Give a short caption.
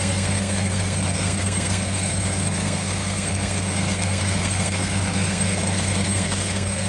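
Engine and air compressor of a truck-mounted water well drilling rig running steadily at work, a constant low drone with a hiss over it.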